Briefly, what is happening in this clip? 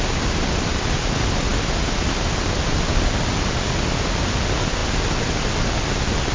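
Steady, even hiss of recording noise with no other sound.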